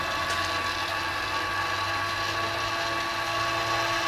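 Rotisserie motor running steadily, turning the spit and its wire basket: an even mechanical hum that holds at one pitch throughout.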